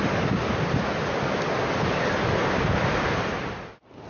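Footsteps walking through dry fallen leaves, a steady rustling with irregular low footfalls, under a rushing wind-like noise.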